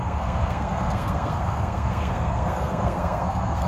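Steady low rumble and hiss of outdoor background noise, with no distinct separate sound standing out.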